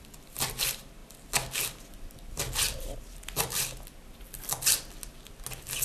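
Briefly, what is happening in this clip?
Kitchen knife chopping fresh parsley on a wooden cutting board.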